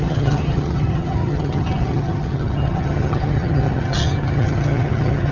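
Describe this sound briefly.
Road noise inside a Fiat Ducato motorhome while driving: a steady low engine and tyre rumble.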